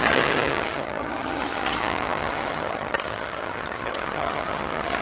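Ice hockey play on a rink: steady scraping of skates on the ice, with a few sharp stick-and-puck clacks.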